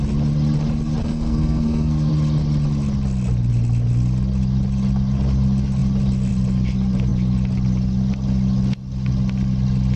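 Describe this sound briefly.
Engine of an off-road vehicle driving up a gravel mountain track, heard from inside.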